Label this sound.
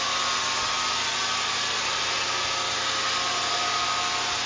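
robot vacuum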